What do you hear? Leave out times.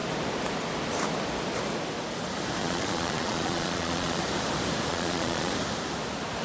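Steady hiss of rain falling together with river water running over shallows.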